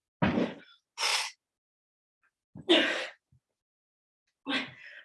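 A woman's hard breathing from exertion during mountain climbers: four short, forceful exhales a second or two apart, one of them a sharp hiss.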